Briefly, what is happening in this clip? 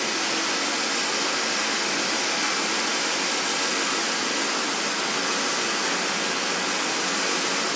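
Gantry CNC plasma cutter's torch cutting steel plate: a loud, steady hiss with faint steady tones through it.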